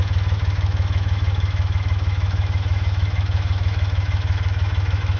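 Narrowboat's diesel engine running steadily under way, a low, even pulsing hum.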